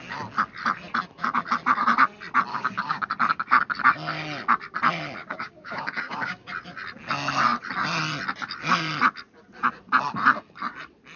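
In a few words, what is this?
duck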